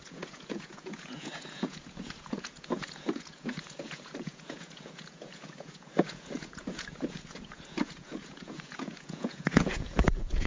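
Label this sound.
footsteps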